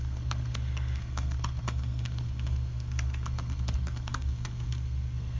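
Typing on a computer keyboard: quick, irregular keystrokes, several a second, entering a short sentence. A steady low hum runs underneath.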